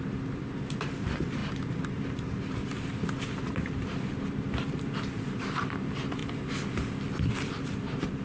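Corgi puppy chewing and gnawing a canvas-and-rope frisbee toy: scattered soft clicks and rustles as it bites and shifts its grip. One louder thump comes a little before the end.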